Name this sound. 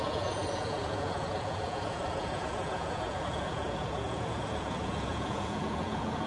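RC truck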